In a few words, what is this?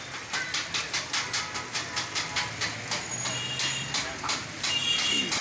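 cooking utensils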